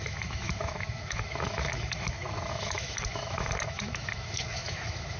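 Irregular sharp clicks and crackles of dry leaves and grass as macaques scramble about close by, over a low steady rumble.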